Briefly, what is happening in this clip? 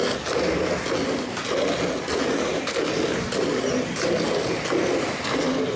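Cow being milked by hand.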